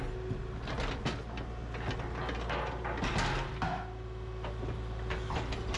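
Heavy machinery engine running steadily, with repeated knocks and scraping of equipment working at the dig.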